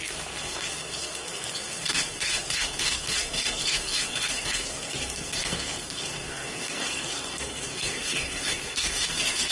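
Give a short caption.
A thin stream of tap water splashing onto a wooden cutting board and a live swimming crab as it is washed, with runs of quick rubbing and scraping clicks from hands working the shell, and a few single sharp knocks of shell against the board.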